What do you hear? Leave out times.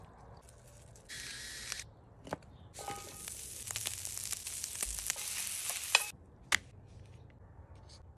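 Food-preparation sounds in quick succession.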